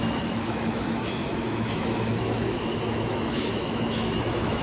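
New York City subway train running past the platform: a steady rumble with a motor hum, and short high-pitched squeals a few times.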